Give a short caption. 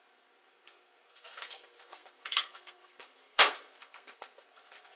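Scattered light metal clinks and taps as steel tools, a tape measure among them, are handled against a square-tube steel workbench frame while its legs are measured and marked for cutting.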